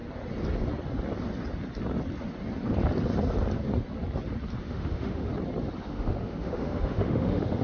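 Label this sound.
wind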